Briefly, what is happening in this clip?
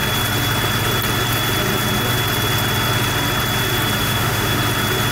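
Aquarium air pump humming steadily, with a thin high whine above the hum.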